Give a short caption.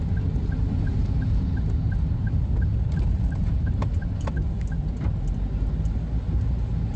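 Inside a car driving on a rain-wet road: a steady low road rumble with tyre hiss.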